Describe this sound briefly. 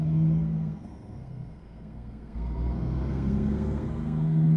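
Kenworth semi truck's diesel engine running loud through straight pipes under way.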